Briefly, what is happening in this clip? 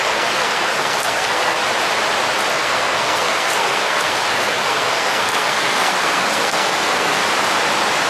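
Steady, even rushing noise of outdoor ambience with no distinct events apart from a faint tick or two.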